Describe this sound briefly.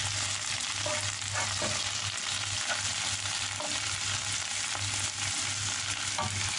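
Chopped onions and wild greens sizzling steadily in a frying pan as they are sautéed, with a few scrapes and knocks of a utensil stirring them.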